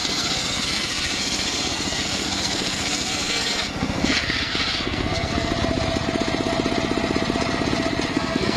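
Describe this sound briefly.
Homemade circular sawmill's large spinning blade ripping a log lengthwise into planks, running with a steady, loud machine noise.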